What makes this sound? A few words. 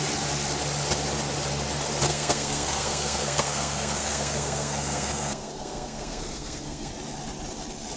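engine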